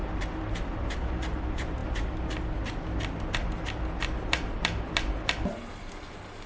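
Raw banana being pushed over the blade of a handheld plastic vegetable slicer, a short scraping cut with each stroke about three times a second. The strokes stop about five and a half seconds in.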